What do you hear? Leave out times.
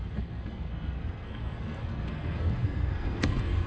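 Wind buffeting the microphone of a camera on a moving bicycle, over the low rumble of tyres on the towpath, with scattered small clicks and rattles.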